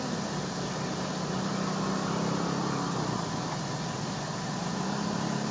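Steady low hum of an engine running, its pitch drifting slightly and swelling a little about four and a half seconds in.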